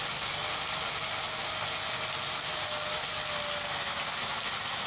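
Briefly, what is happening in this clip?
Jets of water spraying and splashing onto a 120 mm computer fan coated for an IP55 water test, a steady hiss of spray.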